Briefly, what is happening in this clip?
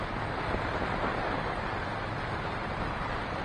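Single-engine light aircraft in cruise: a steady engine and propeller drone with a constant low hum, under a loud rush of wind over the camera microphone that swells now and then.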